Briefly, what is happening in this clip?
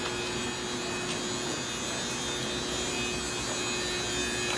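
Steady electrical hum, with a few faint steady tones, from a Kobe Electric Railway electric train standing at the platform with its doors open.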